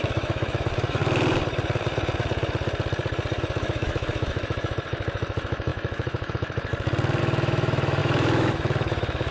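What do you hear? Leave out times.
Small gasoline engine of a motorized bicycle running as it rides.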